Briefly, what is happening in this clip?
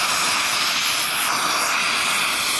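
Oxy-fuel torch flame hissing steadily while a brazing rod is run along a crack in a cast iron pump housing.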